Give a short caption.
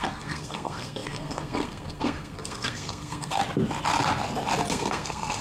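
Close-miked biting and chewing of a crunchy, crumbly food.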